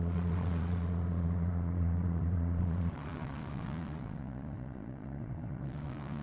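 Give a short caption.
A boat's motor running steadily under wind buffeting the microphone and water washing past the hull.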